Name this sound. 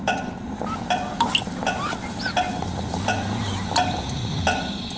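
clicks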